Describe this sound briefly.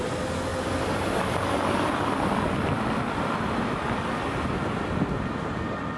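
Fire engines' diesel engines running as they pull out, with street traffic noise.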